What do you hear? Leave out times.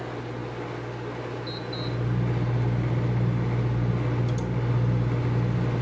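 2013 Friedrich Kuhl 14,000 BTU window air conditioner running with a steady low hum.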